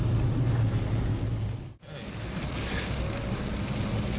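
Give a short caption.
Car interior noise while driving on wet roads: a steady low rumble of engine and tyres.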